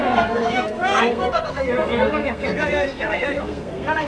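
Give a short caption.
Several people talking at once, their voices overlapping into an unbroken babble with no single clear speaker.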